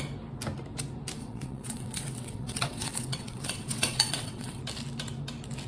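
Irregular small clicks and taps from hands handling plastic containers and utensils at a tabletop, over a steady low hum.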